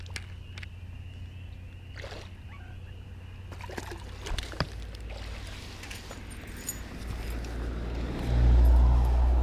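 Landing a bass from the bank: scattered small clicks and faint water sounds as the fish is reeled to the edge, then a loud low rumble of handling noise on the microphone near the end as the fish is lifted out and gripped.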